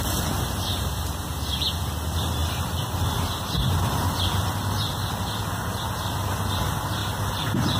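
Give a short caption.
Garden birds chirping in many short, high calls throughout.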